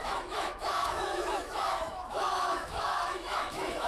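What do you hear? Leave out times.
A large group of students chanting a Māori haka in unison, loud rhythmic shouted calls from many voices.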